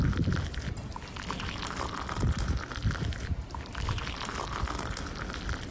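Water gurgling and crackling in a plastic bottle as a child drinks from it, in two long draughts with a short break about halfway through. A few soft low thumps come in among them.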